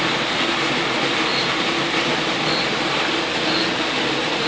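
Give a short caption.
Water pouring into a koi-pond radial flow separator at roughly 2,400 gallons an hour: a steady, even rushing and splashing.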